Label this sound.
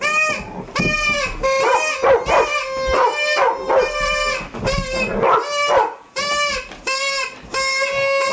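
dog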